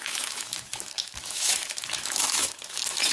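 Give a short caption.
Thick slime full of foam beads being kneaded and stretched by hand, making dense sticky crackling with small pops and crunches.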